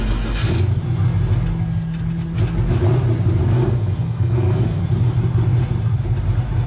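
Starter motor cranking the turbocharged 427 LSX V8 with a rapid, uneven churning; the engine turns over but does not fire. Battery voltage is low.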